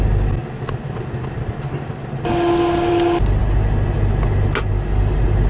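A steady low hum, with a single horn-like tone lasting about a second a little past halfway and a sharp click near the end.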